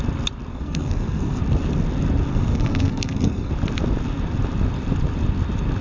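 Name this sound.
wind noise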